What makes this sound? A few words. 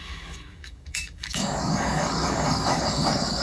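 butane torch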